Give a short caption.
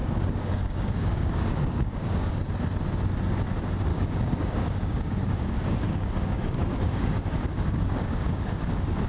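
Heavy wind rushing over the microphone of a motorcycle at road speed, with the steady drone of its engine underneath.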